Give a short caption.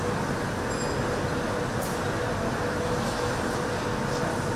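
Steady machinery hum and air noise of a car assembly hall, with a constant tone and a few faint clicks.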